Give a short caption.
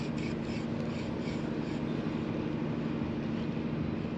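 Steady low hum of ships' engines in the harbour over a noisy background, with a few sharp clicks from the spinning reel.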